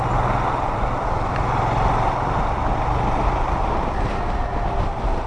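Royal Enfield Himalayan's single-cylinder engine running steadily as the motorcycle is ridden in traffic, under a constant rush of wind and road noise.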